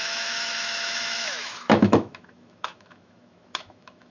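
Black & Decker cordless electric screwdriver running with a steady whine for about a second and a half, then winding down as it stops, apparently backing out the screw of the toy screwdriver's battery cover. A short plastic clatter follows, then a couple of light clicks.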